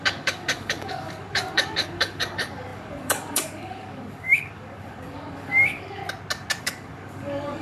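Indian ringneck parakeet giving two short, sharp chirps, about four and a half and six seconds in, among runs of quick, sharp clicks.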